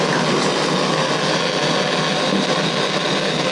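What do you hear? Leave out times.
Soldering torch flame burning with a steady hiss while heating a copper pipe joint on a shower valve.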